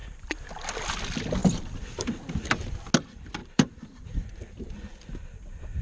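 Water sloshing against a small aluminum fishing boat, with a noisy splashy stretch about a second in and several sharp knocks on the hull or gear over the next few seconds.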